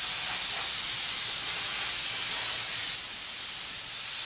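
Plasma cutter cutting through steel plate: a steady hiss from the torch's cutting arc and air, which stops abruptly at the end.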